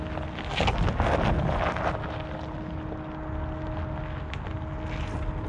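2022 Chevrolet Silverado ZR2's 6.2-litre V8 pulling the truck slowly up a rocky trail in four-wheel-drive low, first gear, with a steady low rumble and a steady whine. Tyres crunch over gravel and rocks, loudest about a half to one and a half seconds in, and wind buffets the microphone.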